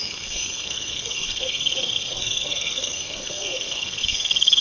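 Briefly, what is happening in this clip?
Night animal calls.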